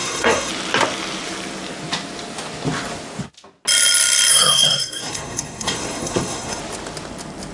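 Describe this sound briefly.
Pork chops, potatoes and greens sizzling in a frying pan, with a few sharp clicks.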